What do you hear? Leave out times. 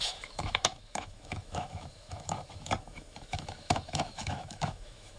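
A Weimaraner puppy's teeth clicking and knocking on a plastic treat-puzzle toy, its cylinders rattling on the frame as she mouths them: irregular light plastic clicks and taps.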